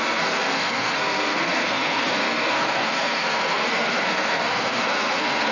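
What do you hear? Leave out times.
Vacuum cleaner running with a steady rushing hiss.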